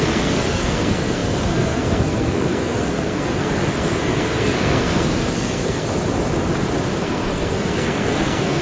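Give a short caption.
Ocean surf washing onto a beach.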